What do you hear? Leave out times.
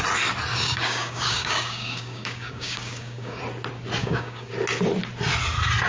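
A Bernese Mountain Dog mouthing and chewing a red rubber handle ball, its teeth and lips rubbing and clicking on the rubber, while it breathes hard.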